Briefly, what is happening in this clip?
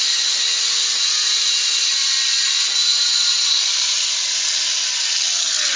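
Black & Decker KG15 angle grinder cutting through a steel flat bar with an abrasive cut-off disc: a steady, loud noisy rush with a high whine on top.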